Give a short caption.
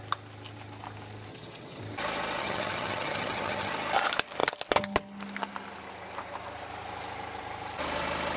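Plastic toys cracking and snapping under a car tyre, in several separate bursts of crunching, with a car engine idling steadily between them.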